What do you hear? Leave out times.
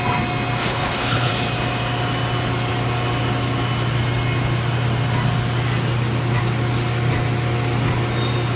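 Citizen A20 CNC Swiss-type lathe running with a steady mechanical hum.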